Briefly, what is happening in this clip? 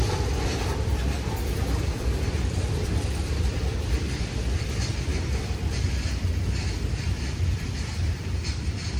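An RJ Corman freight train's loaded flatcars rolling past, their steel wheels clattering on the rails.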